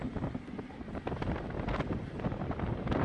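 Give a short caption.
Passenger train running along the track, heard from an open carriage window, with irregular clicks and rattles and wind buffeting the microphone.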